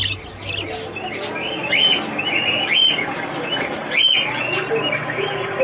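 Zebra finches calling: short, nasal chirps, four of them spaced about a second apart over faint background noise.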